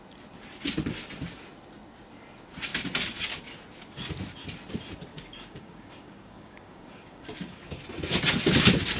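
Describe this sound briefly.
Two dogs play-fighting, vocalizing at each other amid the scuffle of their paws on a wooden deck.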